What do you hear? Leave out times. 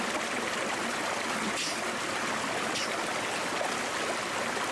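Stream flowing steadily, an even rush and trickle of running water.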